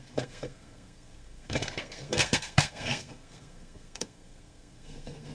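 Hard plastic clicking and knocking as a 3D-printed clamp is forced onto a ring light's mount by hand. There is a cluster of sharp clicks about two to three seconds in and a single click a little after four seconds.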